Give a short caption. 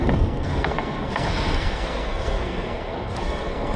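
Movement and handling noise of an airsoft player going through a warehouse field: scattered light clicks.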